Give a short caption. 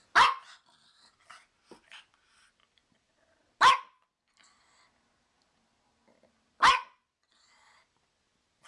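Pekingese barking.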